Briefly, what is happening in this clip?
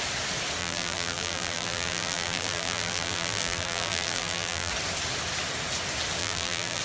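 Heavy hurricane rain pouring steadily onto a pool, its deck and a lake, a dense even hiss.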